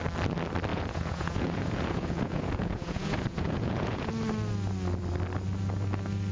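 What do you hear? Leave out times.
HK SK450 quadcopter's electric motors and propellers buzzing in flight, heard close to the onboard camera. The pitch rises and falls several times as the motor speeds change.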